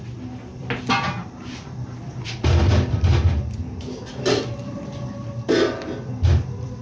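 Steel pots, bowls and cooking utensils being handled, giving separate clanks and knocks, with a loud cluster about two and a half seconds in and two more about five and a half and six seconds in, over a steady low hum.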